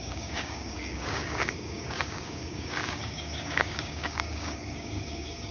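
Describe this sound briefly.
Footsteps on leaf-strewn forest ground over a steady high chorus of night insects such as crickets.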